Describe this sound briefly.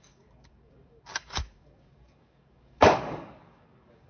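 Century Arms VSKA AK-pattern rifle in 7.62x39 firing about a dozen single semi-automatic shots at an uneven pace, some in quick pairs, each echoing in an indoor range.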